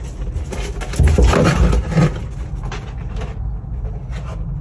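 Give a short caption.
Scraping, rustling and knocking as a long-handled plastic dustpan is worked through dry pine-needle litter and against the window well's walls to scoop up a muskrat.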